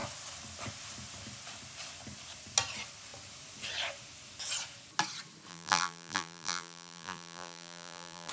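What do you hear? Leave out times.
Crumbled tofu and egg sizzling faintly in a nonstick frying pan while a wooden spoon stirs, scrapes and taps against the pan.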